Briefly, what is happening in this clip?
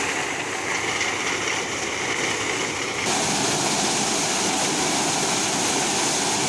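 Tractor-driven maize dehusker-sheller running: a steady, dense mechanical rushing noise of the drum and blower.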